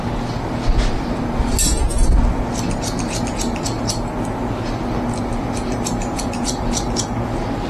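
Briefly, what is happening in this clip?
Barber's scissors snipping hair.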